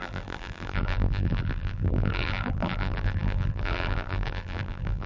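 Wind buffeting the microphone of a camera carried by a runner, a steady low rumble that grows louder about half a second in, with rapid ticking and hissing bursts about every second and a half.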